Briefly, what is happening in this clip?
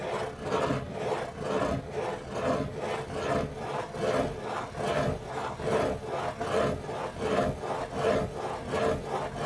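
Fingers scratching in circles on the lid of a corrugated cardboard pizza box: a continuous run of quick, rhythmic scratching strokes that starts abruptly.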